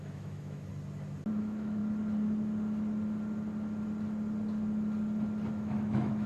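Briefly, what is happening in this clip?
Steady machinery hum in a C-17's cargo hold, with a low droning tone.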